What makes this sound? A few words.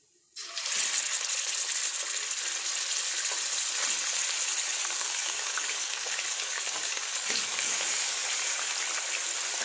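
frying meat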